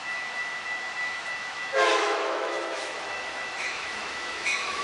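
Amtrak F59PHI diesel locomotive's air horn sounding a blast about two seconds in that fades over about a second, with a second, louder blast starting at the very end as the train comes into the station. A steady high tone runs underneath.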